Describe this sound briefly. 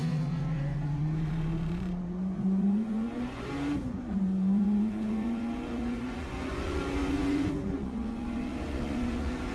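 Car engine heard from inside the cabin under hard track driving, its note climbing under acceleration and dropping sharply at each gear change, several times over.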